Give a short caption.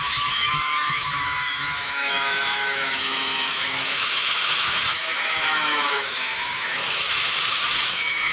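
A few knocks and clatters.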